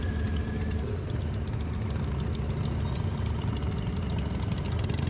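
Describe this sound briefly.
Motorcycle engine running under way, with steady road and wind noise.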